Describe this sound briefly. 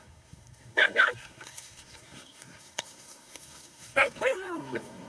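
Dogs barking: a string of short, sharp barks at irregular intervals.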